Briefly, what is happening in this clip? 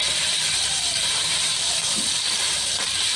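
Chopped green chillies and ginger hitting hot oil in a non-stick frying pan and sizzling loudly.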